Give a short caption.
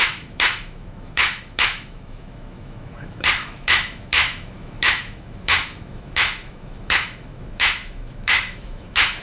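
A mallet tapping a metal chiropractic adjusting instrument held against the upper back: repeated sharp strikes, each with a short metallic ring.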